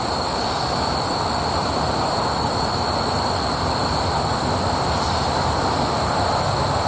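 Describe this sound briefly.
Steady insect chorus: a constant high-pitched trill that holds unchanged throughout, over a faint even background hiss.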